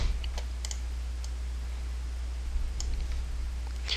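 A few faint computer mouse clicks, scattered through the pause, over a steady low electrical hum.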